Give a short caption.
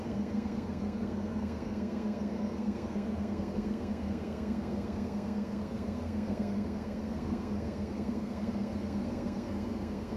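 Steady hum of a stationary ČD class 640 RegioPanter electric multiple unit, its auxiliary equipment running while the train stands at a platform.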